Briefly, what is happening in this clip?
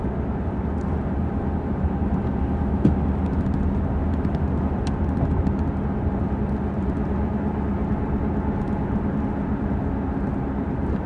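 Steady road noise inside the cabin of a 2005 Ford Explorer Sport Trac cruising on wet pavement: engine and tyre drone with a faint whine that wavers slowly in pitch. A few single light clicks stand out.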